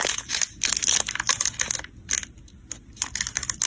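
Foil wrapper of a Pokémon card booster pack crinkling and tearing as it is pulled open by hand at the crimped top. The crackles are irregular, with a pause of about a second in the middle.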